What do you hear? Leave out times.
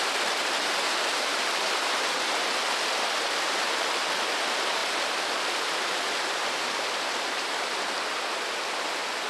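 Fast mountain river rushing over rocks.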